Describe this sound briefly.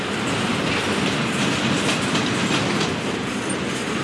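Double-stack intermodal well cars rolling past: a steady rumble and clatter of steel wheels on rail, with faint scattered high ticks.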